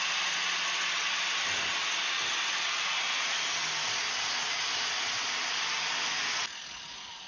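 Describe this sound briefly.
Angle grinder grinding steel on a hedge cutter's flail head.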